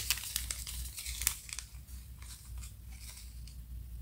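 Small zip-lock plastic bag crinkling as it is handled and pulled open: a quick run of crackles for about two seconds, then fewer, fading out near the end.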